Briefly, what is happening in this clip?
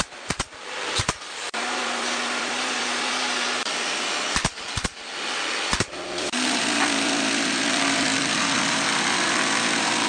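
A nail gun firing brads into pine pallet boards.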